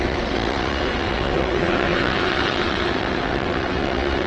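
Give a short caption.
Rolls-Royce Trent 772B turbofan of an Airbus A330-243 MRTT running at low power during engine start.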